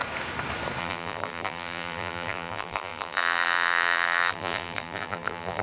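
Vinyl wrap film crackling and ticking as fingers press and smooth it onto the grille trim. A little past the middle a heat gun blows for about a second, warming the film so it molds to the curves.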